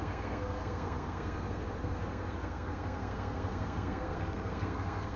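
Steady low hum with a light hiss over it, unchanged throughout.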